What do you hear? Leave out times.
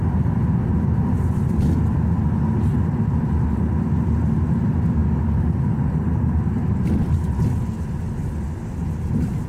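Steady low engine and road rumble heard from inside a moving bus on a wet road, with a faint steady hum and a few light clicks or rattles now and then.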